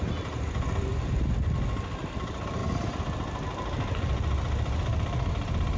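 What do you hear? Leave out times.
Vehicle engine and road noise from travelling along a busy road, a steady low rumble with traffic around.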